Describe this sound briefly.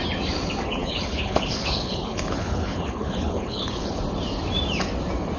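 Insects droning continuously in thick vegetation, one steady high-pitched tone that holds without a break, over a low outdoor background rumble.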